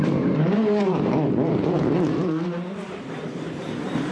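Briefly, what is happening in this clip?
Ford Fiesta R5 rally car's turbocharged 1.6-litre four-cylinder engine at full stage pace, revs climbing and dropping sharply through quick gear changes, with sharp pops between shifts.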